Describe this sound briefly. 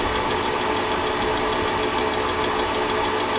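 Milling machine running.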